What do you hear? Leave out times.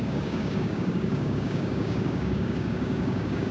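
Small passenger boat's engine running steadily under way, with water rushing past the hull and wind buffeting the microphone.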